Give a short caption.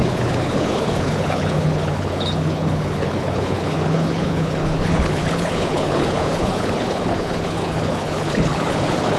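Outboard-powered boats running at speed through rough inlet chop: a low drone of several engines that shifts in pitch as the boats pass, under the steady rush of wake spray and breaking waves, with wind buffeting the microphone.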